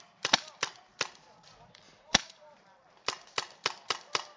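Paintball markers firing: about a dozen sharp pops in irregular clusters, with a single loud shot about halfway through.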